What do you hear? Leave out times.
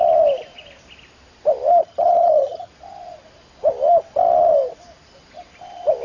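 Caged spotted doves (derkuku) cooing in a singing contest.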